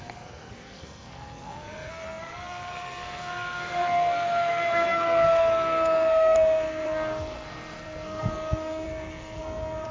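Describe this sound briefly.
The five-turn electric motor and propeller of a radio-controlled flying boat whining on a high-speed pass.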